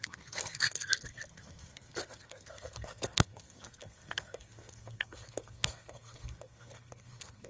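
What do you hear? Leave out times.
Footsteps on a gravel forest track, an irregular scatter of sharp crunches and clicks, with rottweilers close by making quiet animal sounds.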